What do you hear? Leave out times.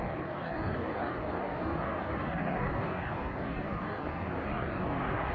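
Airbus A330 jet engines giving a steady, loud rush with a deep rumble as the airliner rolls along the runway after landing.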